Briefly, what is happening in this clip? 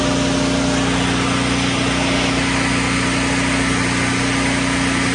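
Miller Big Blue engine-driven welder running steadily with a constant hum, set to DC output to boost a dead excavator's batteries.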